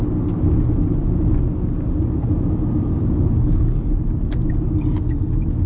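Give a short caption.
Tata Punch's 1.2-litre naturally aspirated three-cylinder petrol engine heard from inside the cabin under hard acceleration in a 0–100 km/h run.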